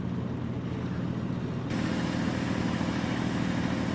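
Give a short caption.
Pressure washer's engine running steadily with the hiss of the high-pressure water spray.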